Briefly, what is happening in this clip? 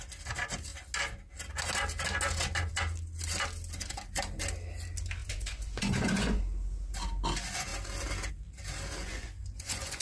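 Scraping and rubbing against the spiral stainless steel coils inside a boiler's heat exchanger chamber: a thin metal pick scratching between the coils and fingers raking the gritty deposits of a year's use, with many small clicks and crackles.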